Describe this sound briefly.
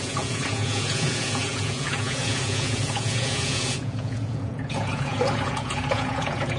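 Kitchen tap running into a plastic basin in a stainless-steel sink while raw oxtail pieces are rubbed and rinsed by hand.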